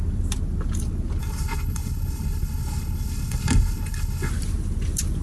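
Steady low rumble inside a car, with a few faint small ticks and one sharp knock a little past halfway through.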